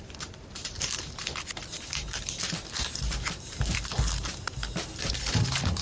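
Origami paper crinkling and crackling as fingers pull up and fold over the petals of a paper lotus, a run of small irregular crackles.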